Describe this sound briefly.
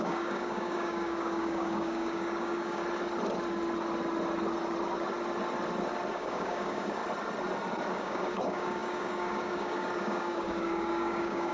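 A car driving at highway speed, heard from inside the cabin.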